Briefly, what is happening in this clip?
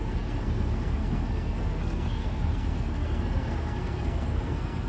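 Heavy diesel engines of a hydraulic excavator and a Hino dump truck running steadily while soil is loaded.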